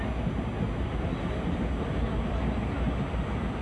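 Steady running noise of an ICF passenger coach on the move, heard from a window seat inside the coach: a deep, even rumble with no distinct wheel clicks.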